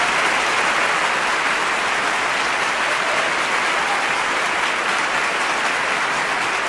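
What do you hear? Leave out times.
Crowd applause.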